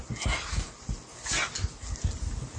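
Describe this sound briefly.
A dog and a person's hands scuffling on a bed in play, with irregular soft low thumps of the dog rolling and kicking against the mattress and a few faint dog noises.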